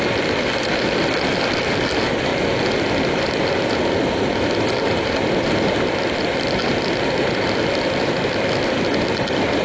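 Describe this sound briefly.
Buell 1125R V-twin motorcycle cruising at a steady speed, its engine hum mixed with constant wind rush and tyre noise, heard from a camera mounted on the bike.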